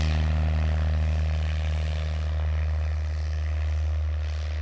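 Cessna 172S Skyhawk SP's four-cylinder Lycoming IO-360 engine and propeller running with a steady low drone as the plane taxis.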